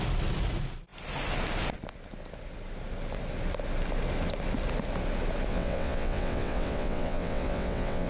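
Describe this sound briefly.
Heavy rain with strong wind noise on the microphone.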